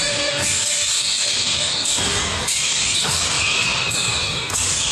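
Basketball dribbled and played on a sports-hall court during a game, with the general din of the play.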